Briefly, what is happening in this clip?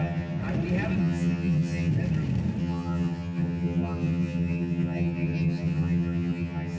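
Car cabin noise at highway speed on a wet road: a steady low rumble of tyres and engine, with muffled radio talk underneath.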